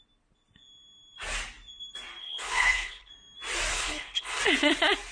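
A screwdriver running in short bursts, turning a homemade bicycle-part mechanism that raises and lowers a hanging bed frame. A thin high whine runs through the first half, and a short loud pitched sound comes near the end.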